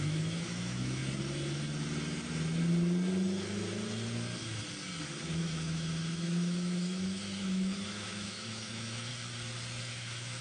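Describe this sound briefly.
Electric angle grinder cutting a shallow groove all the way around a steel propane cylinder: a steady, loud grinding hiss of disc on steel, with the motor's pitch wandering up and down.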